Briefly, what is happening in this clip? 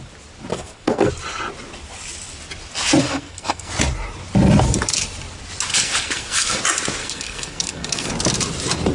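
Plastic dashboard trim of a Renault Twingo being handled and worked by hand, giving irregular clicks, knocks and scraping.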